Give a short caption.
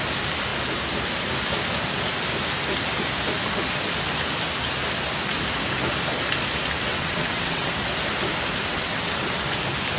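Heavy wind-driven rain pouring down in a thunderstorm, a steady loud hiss.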